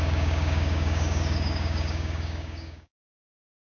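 A narrowboat's diesel engine running steadily at low revs in forward gear, a low, evenly pulsing drone. It fades out about three seconds in, leaving silence.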